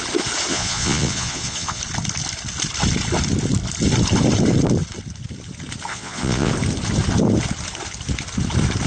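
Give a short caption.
Small garden fountain jet falling steadily into a shallow pond while a bullmastiff wades and splashes through the water.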